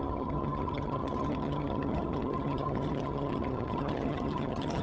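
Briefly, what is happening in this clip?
Aniioki A8 Pro Max e-bike riding on pedal assist over a bumpy grass trail: wind rushing over the microphone and the bike rattling over bumps.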